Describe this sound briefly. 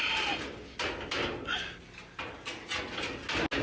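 The old rusty sheet-steel panel of a 1958 Dodge Power Wagon cab being wrenched out by hand after being cut free around a welded-in patch panel: a quick run of clattering metal knocks, rattles and scrapes.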